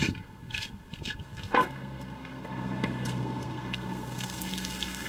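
Sand being brushed and scraped by hand off a freshly cast aluminium clutch cover in its sand mould: small scattered scrapes and clicks, then one sharp knock a little under one and a half seconds in. After the knock a faint steady low hum carries on.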